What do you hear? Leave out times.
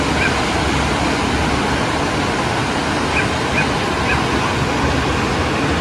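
Ocean surf breaking on the beach, a steady wash of noise.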